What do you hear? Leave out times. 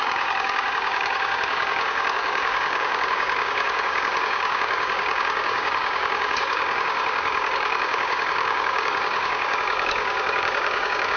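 Fortschritt E 303 hay mower's diesel engine running steadily on a test run after its water pump has been replaced.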